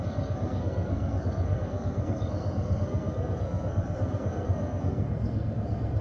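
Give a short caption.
Diesel engines of a Class 43 HST power car set running steadily at standstill.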